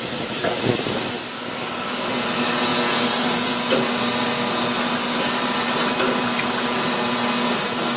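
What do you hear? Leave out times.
Ultrasonic gun-cleaning tank running with its lube side filled with Sonic Lube, a steady hiss over a low hum that starts abruptly: the cavitation stage that dissolves cosmoline off the submerged gun parts.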